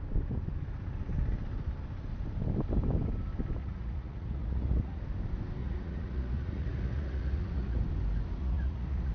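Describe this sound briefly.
Road traffic passing: a steady rumble of cars and motorcycles going by.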